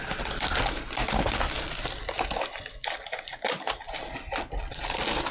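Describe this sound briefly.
Plastic shrink-wrap being torn and crinkled off a sealed trading-card box, with cardboard rustling and snapping as the box is opened.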